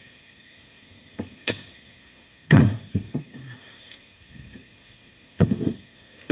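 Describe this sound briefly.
Irregular knocks and thuds from carpentry work on a wooden chicken coop, about ten in all, with quiet gaps between them.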